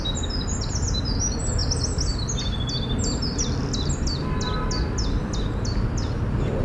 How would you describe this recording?
Sunny ambiance into the park, and a fast pace of trains passing in the station of Østerport.